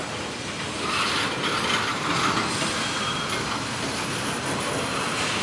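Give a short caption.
Train rolling past, its railcars' wheels clattering over rail joints, with a faint high wheel squeal now and then.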